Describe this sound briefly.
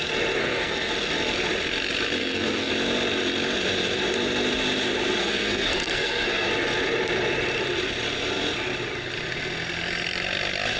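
Dirt bike engine under throttle on a sandy track, its pitch rising and falling as the rider works through the gears, with a few sharp clicks.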